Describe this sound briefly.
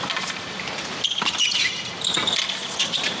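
Tennis serve and rally on a hard court.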